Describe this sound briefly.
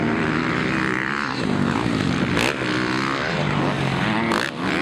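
Motocross bikes racing, their engines revving up and falling away again and again as the riders accelerate and shift through the track.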